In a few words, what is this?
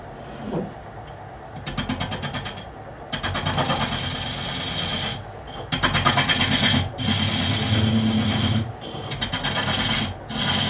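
wood lathe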